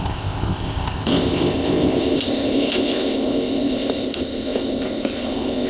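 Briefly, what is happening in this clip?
Potato strips and onions frying in a metal pot while a wooden spoon stirs and scrapes against the pot.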